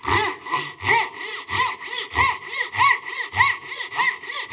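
Japanese dozuki pull saw with fine crosscut teeth rip-sawing along the grain of 3/4-inch white oak, in steady back-and-forth strokes about one and a half a second, each a scratching rasp that rises and falls. Crosscut teeth cut poorly along the grain, and it doesn't sound like it's cutting really good.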